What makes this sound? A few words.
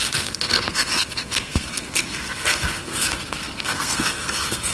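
paper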